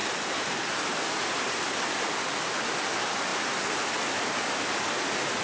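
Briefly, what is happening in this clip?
Whitewater rapids of a slalom canoe course rushing steadily, an even, unbroken noise of churning water.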